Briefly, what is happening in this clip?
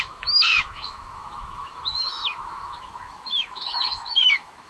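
Raptor nestlings at the nest begging for food while being fed.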